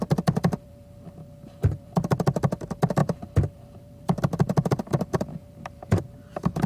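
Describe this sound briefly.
Typing on a computer keyboard: runs of quick keystrokes broken by short pauses, with a few single keystrokes standing apart.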